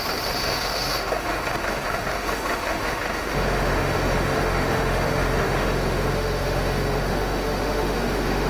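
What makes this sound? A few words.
tractor engine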